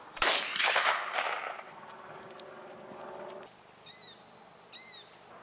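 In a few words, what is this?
shotgun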